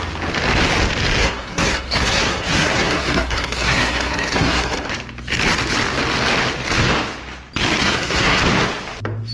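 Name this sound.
plastic bag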